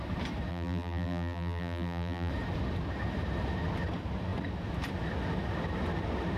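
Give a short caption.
A train running on the rails, with a steady rumble and scattered sharp clicks.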